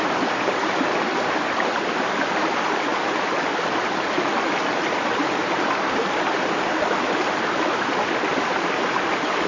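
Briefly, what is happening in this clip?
Shallow mountain stream babbling steadily over rocks.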